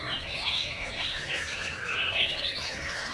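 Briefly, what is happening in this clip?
Several white-rumped shamas (murai batu) singing at once, a dense overlapping stream of rapid note runs and whistled glides that never pauses.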